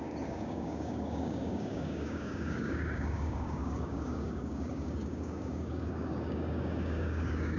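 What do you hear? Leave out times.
Road traffic passing.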